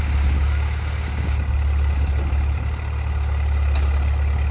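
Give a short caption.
Small crawler bulldozer's diesel engine running steadily.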